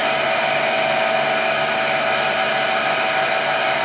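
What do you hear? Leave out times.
Electric grout injection pump running steadily, pumping leak-sealing resin through the hose into packers along a crack in a concrete water tank.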